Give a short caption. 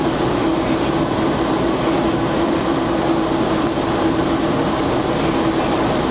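Metrolink passenger train in motion, heard from inside the coach: a steady rumble and rushing noise with a constant hum under it.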